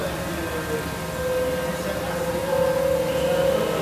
avenue de lAérodrome de, Toulouse, France - vertical resonator
vertical resonator
Sub-low by chemistry of compressed air, oxygenate and propane mixture in steel tubes
Captation : zoom H4n
30 May 2021, 15:00